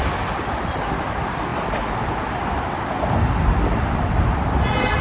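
Outdoor city ambience: a steady low rumble of road traffic, with a brief high-pitched tone about five seconds in.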